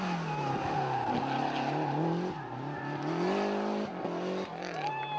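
Group A Lancia Delta rally car's turbocharged 2.0-litre four-cylinder engine being driven hard, its pitch rising and falling with throttle and gear changes. A long, high tyre squeal sets in near the end.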